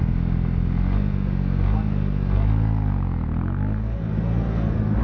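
Honda CB300R's single-cylinder engine pulling away from a standing start and accelerating, its revs rising and falling with the throttle between about two and four seconds in.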